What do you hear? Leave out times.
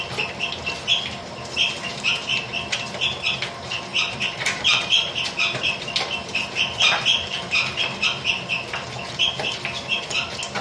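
Spiral dough mixer kneading a large batch of bread dough: the dough slaps and pops against the steel bowl in quick, irregular bursts over the steady hum of the machine. The popping is the sign that the dough is reaching its proper point of development.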